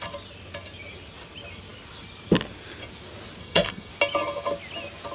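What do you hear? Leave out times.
A round metal part is twisted back and forth in its bore in a cast-iron jointer table, giving irregular scraping clicks and ticks of metal on metal. It is being worked loose.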